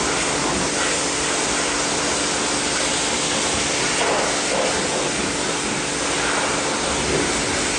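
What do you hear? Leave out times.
Pressure washer spraying water on the truck: a steady loud hiss over a constant low hum.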